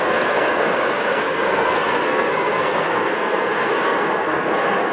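Boeing 747-400 jet airliner on its landing roll just after touchdown: loud, steady jet engine noise, its hiss thinning slightly near the end as the aircraft moves away.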